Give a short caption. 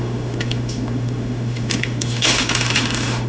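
Light clicks and taps of a crayon and small plastic parts being handled.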